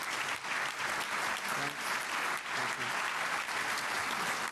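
Audience applauding, with many hands clapping steadily.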